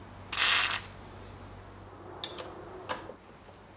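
A half-second hiss of aerosol penetrating oil sprayed through its red straw into a rusted pin hole, followed by a couple of short, light clicks.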